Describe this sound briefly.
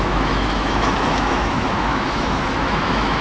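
Steady wind noise on the microphone of a moving e-bike, with a deep, even rumble.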